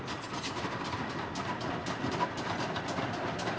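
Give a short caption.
Steam locomotive and its train approaching and passing, building up to a fast, regular beat of exhaust and wheels over rail joints.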